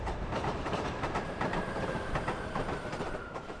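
Electric commuter train running along the tracks. Its wheels clatter over the rail joints, with a thin steady whine that falls slightly in pitch.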